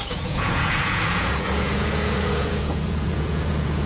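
Generator engine starting up from the panel switch: it runs unevenly at first, then settles into a steady running note about one and a half seconds in.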